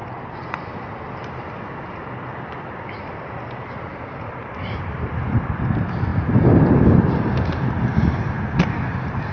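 Steady distant city traffic hum, then, about halfway through, wind gusting on the microphone: a loud, fluttering low rumble that peaks a couple of seconds later and slowly eases off.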